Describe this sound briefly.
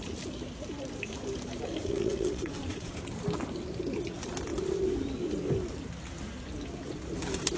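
Several pigeons cooing over and over in a low, warbling rumble, with a few sharp clicks among the calls.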